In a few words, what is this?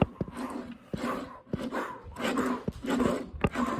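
child voice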